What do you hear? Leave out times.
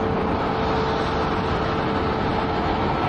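Steady jet engine noise from a Boeing 737 taxiing at idle power.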